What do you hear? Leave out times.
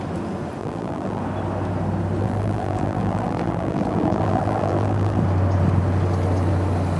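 A small kids' vehicle motor running steadily at low speed, a low even hum that rises and falls a little as the ride goes on.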